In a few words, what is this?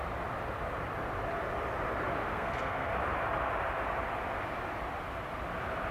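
jet engine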